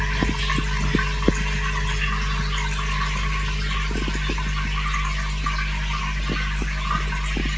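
Water trickling and bubbling in a running home aquarium over a steady low hum. Small scattered ticks come mostly in the first second and a half and again around four seconds in.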